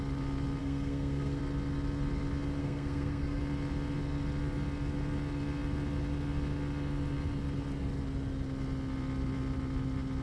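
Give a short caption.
Motorcycle engine running steadily at a cruise of about 95 km/h, heard through a helmet-mounted lavalier mic along with wind and road rumble.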